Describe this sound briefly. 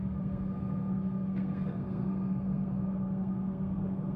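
Running noise of a Melbourne Metro electric suburban train carriage in motion, heard from inside the carriage.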